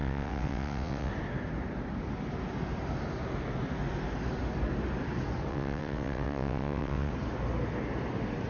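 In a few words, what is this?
wind and traffic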